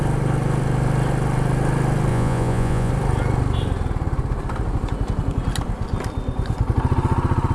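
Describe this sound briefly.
Royal Enfield Meteor 350's single-cylinder engine running under way, heard from the rider's seat.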